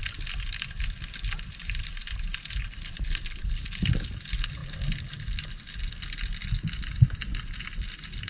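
Underwater ambience recorded with the camera submerged: a steady fine crackling over a low rumble, with a few soft thumps and one sharp click about seven seconds in.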